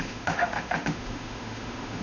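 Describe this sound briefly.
Scattered clicks and light metallic clatter as guitar strings, tools and the Floyd Rose bridge hardware of an Ibanez S520 are handled during re-stringing.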